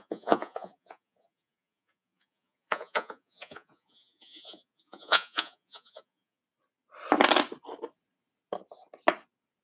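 Chunky wooden puzzle pieces clacking and scraping against a wooden puzzle board and tabletop as they are handled and fitted into their cut-outs. Scattered short knocks and rubs with quiet gaps, the loudest about seven and a half seconds in.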